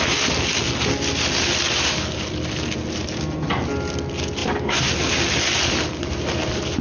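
Fabric pieces and a plastic bag rustling and crinkling as hands rummage through a cardboard box, in uneven bursts with short lulls between.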